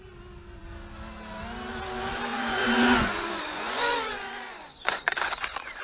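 Motor of an RC model jet, a MiG-29 replica, flying a low landing approach: its whine grows louder as it passes close, drops in pitch, surges briefly, then fades. About five seconds in, clatters and scrapes follow as it touches down on the tarmac.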